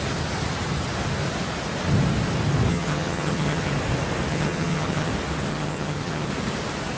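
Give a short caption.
Steady rain with rolling thunder.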